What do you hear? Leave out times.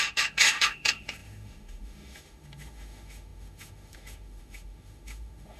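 Small metallic clicks and taps as a bolt and its washer are worked by hand into the steel tube of a hammock stand.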